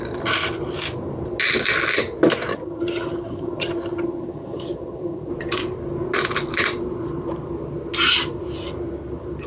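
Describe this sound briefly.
Small metal jewelry (fine chains, a charm bracelet, a ring and earrings) clinking and jingling in many short, separate bursts as the pieces are picked up and set into a small glass-and-metal jewelry box.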